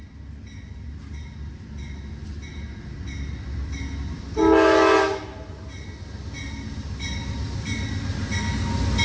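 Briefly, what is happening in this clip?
Amtrak P42DC diesel locomotive's Nathan K5LA five-chime air horn sounding a series of short and long blasts.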